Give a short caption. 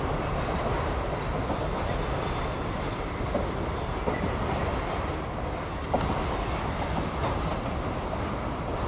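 Autorack freight cars rolling past: a steady rumble of steel wheels on rail, broken by scattered sharp clicks and knocks, with brief faint high wheel squeals now and then.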